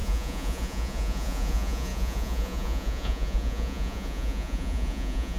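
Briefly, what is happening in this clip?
Diesel engine of a long-reach Cat excavator on a marsh buggy running steadily under load as its boom and bucket work in the water, with a deep continuous rumble.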